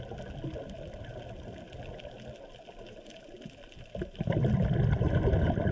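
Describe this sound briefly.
Scuba diver breathing through a regulator underwater.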